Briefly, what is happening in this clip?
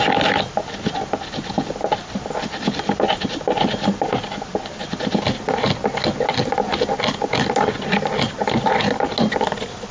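Ceramic pestle crushing and grinding chunks of yellow pigment in a ceramic mortar: gritty scraping and crunching strokes.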